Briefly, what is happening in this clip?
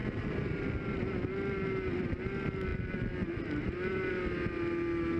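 Suzuki GSX-R600 K6 sport bike's inline-four engine running hard at high revs, with steady wind rush.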